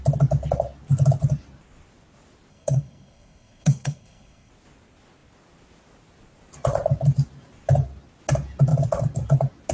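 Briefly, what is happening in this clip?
Typing on a computer keyboard.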